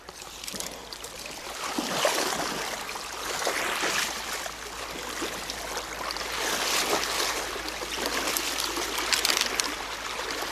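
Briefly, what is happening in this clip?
Fast-flowing river water rushing and splashing steadily.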